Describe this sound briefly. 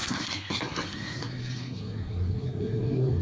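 A folded glossy paper leaflet being unfolded and handled: rustling and crinkling paper.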